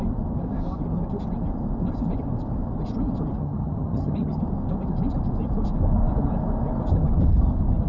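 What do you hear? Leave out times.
Steady road noise inside a moving car's cabin on a highway: a low rumble of tyres and engine.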